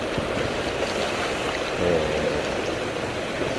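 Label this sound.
wind and waves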